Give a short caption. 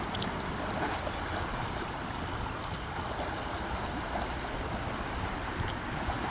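River water rushing steadily around two people wading through it with a dirt bike, with a few faint splashes.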